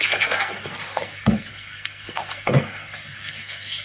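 Paper craft handling while a paper strip is glued: a light rustle of paper, then two dull thumps a little over a second apart, the first the louder.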